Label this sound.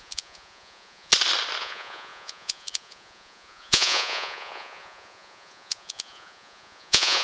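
revolver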